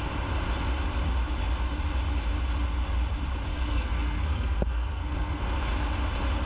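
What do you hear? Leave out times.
Motorcycle riding along a city street, heard from a camera mounted on the bike.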